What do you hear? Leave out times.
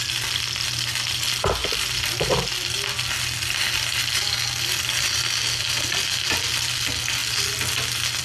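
Pork spring rolls (lumpia) sizzling as they shallow-fry in oil in a stainless steel skillet, a steady high hiss. Metal tongs click now and then as the rolls are turned.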